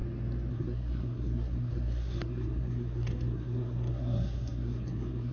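A steady low hum, with a few faint clicks and slides of a stack of Pokémon trading cards being handled.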